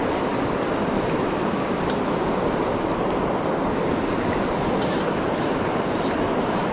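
River water rushing steadily, with a few short high hisses about five seconds in.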